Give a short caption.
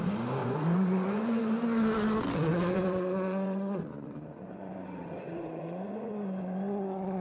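Hyundai i20 Rally2 car's turbocharged four-cylinder engine at full stage pace on gravel, its revs rising and falling again and again through gear changes.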